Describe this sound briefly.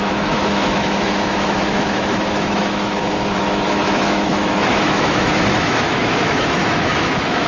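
Diesel locomotive engine running at a steady note.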